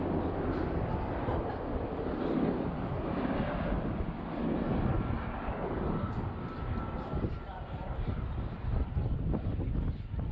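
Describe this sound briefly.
Wind buffeting the microphone on an open flight deck, with indistinct chatter of people nearby.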